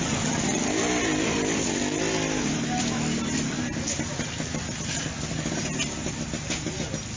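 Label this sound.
vehicle engine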